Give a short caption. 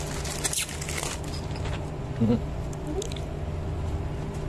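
A plastic fan and its grille being handled on a workbench.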